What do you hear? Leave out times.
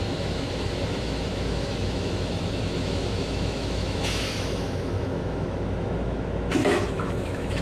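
Train restroom fixtures in use.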